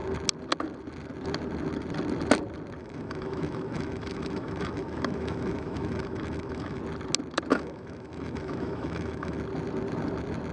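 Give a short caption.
Bicycle rolling on asphalt, heard from a camera mounted on the bike: steady tyre and riding noise with a hum.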